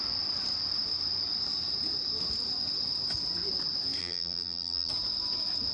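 Steady, high-pitched chirring of night insects, one unbroken chorus with no change in level.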